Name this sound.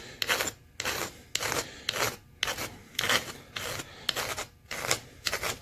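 metal file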